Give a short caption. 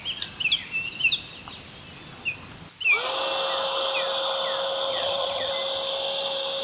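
Birds give short, repeated chirps over a faint steady high buzz.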